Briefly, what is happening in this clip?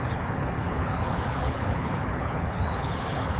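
Outdoor park ambience: a steady low rumble with birds calling.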